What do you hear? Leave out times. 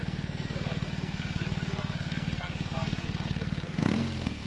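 BMW R 18 bagger's boxer-twin engine idling with a steady beat.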